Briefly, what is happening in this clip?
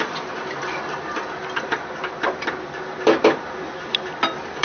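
Wooden spoon stirring a watery mutton and lentil curry in a pressure cooker.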